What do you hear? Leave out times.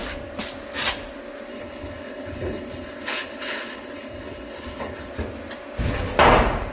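Steel cab door of a 1962 Chevrolet C20 crew cab being worked open and shut on its new hinges: light clicks and taps.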